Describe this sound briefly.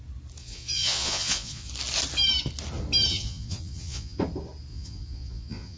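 Rustling and bumping of the phone being handled and set down, with a bird calling in three quick runs of falling chirps.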